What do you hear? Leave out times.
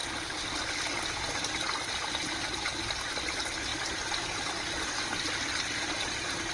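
A small stream running steadily: an even, unbroken wash of flowing water.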